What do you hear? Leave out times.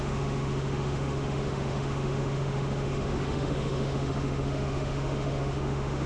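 Helicopter in flight: a loud, steady drone of engine and rotor with a strong low hum.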